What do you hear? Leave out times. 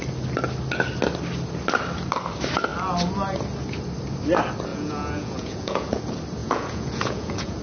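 Pickleball paddles hitting a hard plastic ball in a doubles rally.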